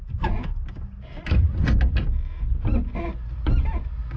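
Mini excavator cab's fold-up front window glass being pushed down and seated in its frame onto foam strip: a run of knocks and clunks, the loudest cluster about one and a half seconds in, with another sharp knock near the end.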